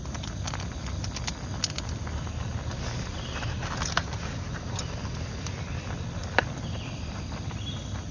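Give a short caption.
Outdoor campsite ambience: insects buzzing steadily under a low rumble.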